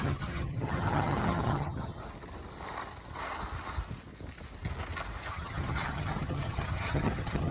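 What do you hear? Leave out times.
Wind buffeting the microphone, a loud low rumble that rises and falls, with a couple of brief lulls.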